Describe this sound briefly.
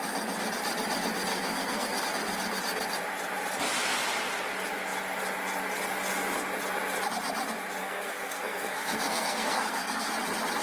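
Centre lathe running steadily with a steady hum while a single-point tool takes a plain turning cut along a spinning mild steel bar.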